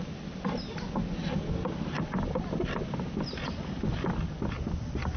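Long kitchen knife chopping habanero chiles on a wooden cutting board: a run of short, irregular knocks, about three a second, as the blade strikes the board.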